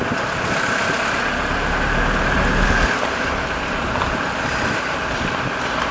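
Steady running noise of a road vehicle driving along: engine and tyre noise with a low rumble that swells and fades.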